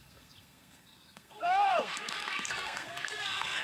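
A short sharp knock about one and a half seconds in, then a loud shout and a group of boys' voices shouting together: cricket fielders going up in an appeal and celebrating a wicket.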